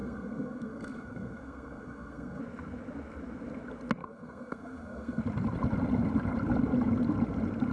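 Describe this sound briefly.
Underwater recording of a Mark V diving helmet venting air.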